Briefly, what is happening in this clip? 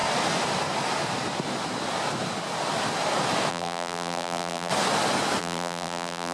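Stormy sea surf: waves breaking and washing ashore in a continuous rush.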